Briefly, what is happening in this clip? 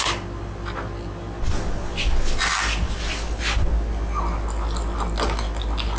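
Kitchen prep at a glass mixing bowl: a spoon scraping and clicking against the glass while coconut milk powder is stirred, in a run of sharp clicks and scrapes.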